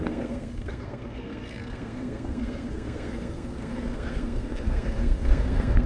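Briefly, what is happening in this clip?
Trek Rail electric mountain bike rolling fast down a dirt trail.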